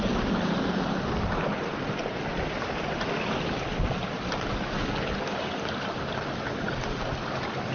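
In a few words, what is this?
stream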